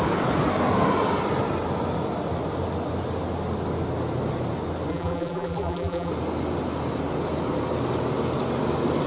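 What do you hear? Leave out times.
Heavy diesel trucks, among them an Isuzu Giga FVZ 285, running at low speed with road traffic noise.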